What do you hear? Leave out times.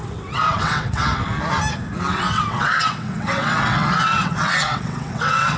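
A flock of white domestic geese honking in many short, repeated calls.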